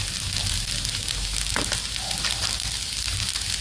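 Red beans, rice and smoked sausage frying on a Blackstone steel flat-top griddle: a steady light sizzle with irregular small pops and crackles.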